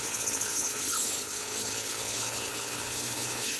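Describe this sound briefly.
Backpack brushcutter's small petrol engine running at high speed, its pitch dipping and recovering again and again as the blade with its rice-harvesting attachment bites into dry rice stalks. Short high swishes from the stalks being cut.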